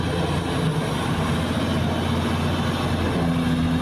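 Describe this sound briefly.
Kobelco SK200 excavator's diesel engine running under load as it digs and swings soil into a dump truck. The engine note shifts several times as the hydraulics work, with a few sharp knocks of bucket and falling dirt.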